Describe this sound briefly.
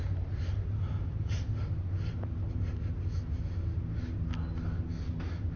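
Close-up breathing and sniffing from someone holding the camera to his face, with scratchy handling rustles and a low steady hum beneath.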